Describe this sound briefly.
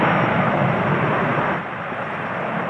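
Air China Airbus A330-300's jet engines at takeoff power during the takeoff roll and lift-off.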